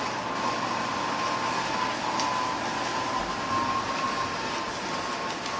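A block of mozzarella rubbed on a flat metal hand grater, giving a steady scraping rasp over a constant background hum, with a short hiss just after the start.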